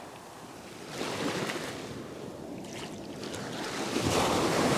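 Ocean surf breaking and washing up the beach in the shallows. A louder wave comes in about four seconds in.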